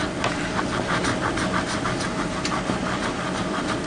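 Wax crayon rubbed back and forth on drawing paper in quick, even scratching strokes, several a second.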